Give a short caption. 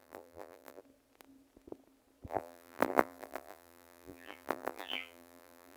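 Budgerigars' beaks clicking and tapping as the pair touch beaks, in a scattered series of sharp clicks.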